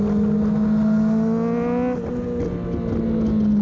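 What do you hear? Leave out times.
Honda CBR600RR's inline-four engine running hard on track.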